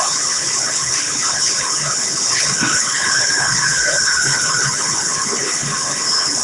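Mutton in a white sauce sizzling in an iron karahi over a flame: a steady hiss, with a couple of clicks about two and a half seconds in and a faint high squeal sliding down in pitch just after.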